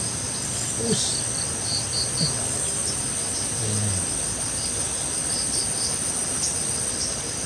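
Steady high-pitched insect chorus of crickets trilling, with a few faint pulsed chirps beneath it and a couple of soft low knocks.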